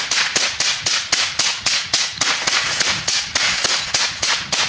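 A rifle fired in rapid succession, a steady string of sharp shots at about four a second.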